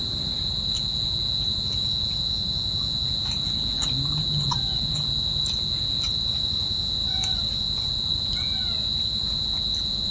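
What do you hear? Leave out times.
Steady, unbroken high-pitched insect trill on one pitch, with a few faint clicks.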